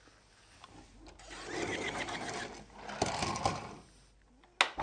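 Cutter carriage of a fabric cutting table run along its straight-edge rail to trim roller-blind fabric: a mechanical sliding whirr lasting a second or two, a short second run, then two sharp clacks near the end.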